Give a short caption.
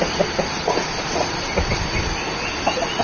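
Chickens clucking now and then over a steady insect drone.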